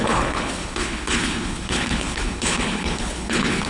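Chalk writing on a blackboard: a run of short, sharp, irregular taps, about three or four a second, as each stroke of the characters is made.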